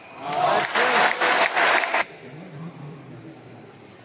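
Spectators clapping and shouting in a burst of about a second and a half after a point is won, cutting off abruptly, followed by low talk.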